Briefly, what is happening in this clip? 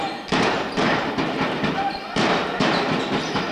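Basketball bouncing repeatedly on a wooden sports-hall court during play.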